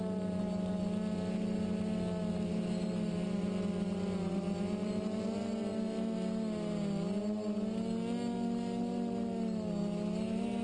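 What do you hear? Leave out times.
Brushless motors and propellers of a DJI F450 quadcopter heard from its onboard camera.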